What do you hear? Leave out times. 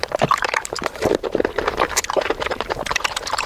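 Close-miked ASMR eating of fresh fruit: wet chewing and crunching with many small mouth clicks and smacks.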